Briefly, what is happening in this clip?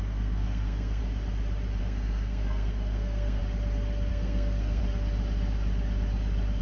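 Cog-railway locomotive's engine running steadily as it moves slowly along the rack track. It is a low, even drone with a faint steady tone above it, growing slightly louder as the locomotive closes on the snowplow to couple.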